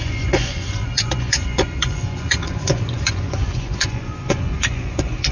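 Low steady rumble of a car cabin with scattered faint clicks and taps at irregular intervals.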